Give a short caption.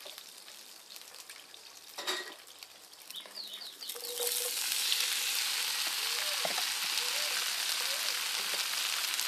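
Food frying in hot oil.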